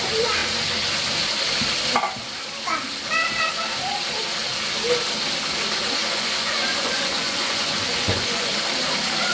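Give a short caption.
Oil sizzling in metal woks over gas burners, with occasional clinks of metal cookware.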